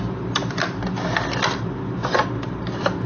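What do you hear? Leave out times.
Scattered hard-plastic clicks and taps as the toy refrigerator's clear shelves and pull-out drawer are handled and fitted. A faint steady low hum runs underneath.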